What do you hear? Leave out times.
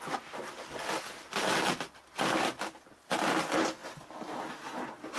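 Glued-down indoor-outdoor carpet being pulled up by hand, tearing loose from its carpet adhesive in a run of irregular ripping sounds.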